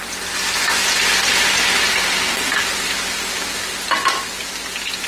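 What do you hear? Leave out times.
Battered acacia flowers deep-frying in a small pot of hot oil: a steady sizzle with frequent crackling pops.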